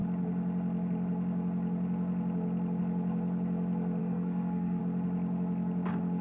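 Ferrari 458 Challenge's 4.5-litre V8 idling steadily. About five and a half seconds in, a single sharp thud as the car's door is shut.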